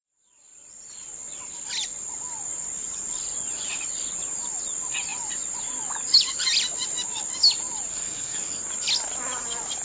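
Jungle ambience fading in about half a second in: a steady high insect drone with various birds calling over it. Several sharp, quick chirps stand out.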